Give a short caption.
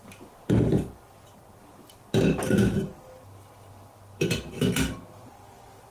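Aluminium drink cans and wooden boards and blocks being set down on a table and on each other.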